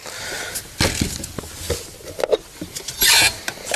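Fishing gear being handled on a bass boat's deck: a hard knock about a second in, then scattered clicks and clunks and a short rush of noise a little after three seconds.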